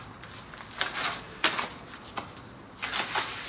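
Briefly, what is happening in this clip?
Large paper-backed vinyl stencil sheet being handled, peeled back and smoothed by hand on a concrete floor.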